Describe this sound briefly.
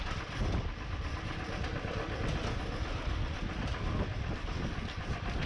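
Motorcycle engine running steadily as the bike rides along a dirt road.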